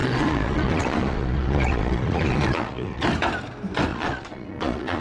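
Lowrider Lincoln Town Cars on hydraulic suspension rolling by on three wheels. A low engine rumble fills the first half, then a run of sharp clacks and clunks follows.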